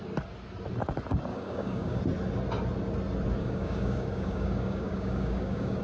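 A few sharp knocks and clicks of handling, a cluster of them about half a second in, over a steady low hum.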